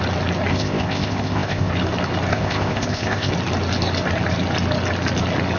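Pot of pakbet vegetable stew boiling on the stove: a steady bubbling of the broth with many small pops.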